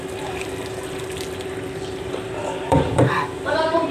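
Hot water from a pot of boiled eggs pouring through a metal strainer into a stainless steel sink. About three seconds in come two sharp metallic clanks as the pot is set down in the sink. A steady low hum runs underneath.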